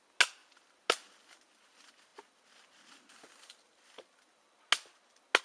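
Cold Steel Gurkha Kukri blade chopping into a small log. There are two sharp strikes about half a second in, then three more, each a little over half a second apart, near the end. Fainter knocks and the rustle of leaf litter fall between them.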